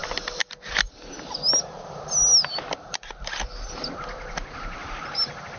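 Retriever dog whining in short, high-pitched squeals that rise and fall, several times over, eager to retrieve a shot dove it saw go down. A few sharp clicks and rustles mixed in.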